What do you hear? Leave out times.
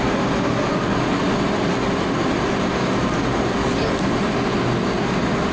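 Handheld kitchen blowtorch running with a steady rushing hiss as it sears salted skin-on raw fish.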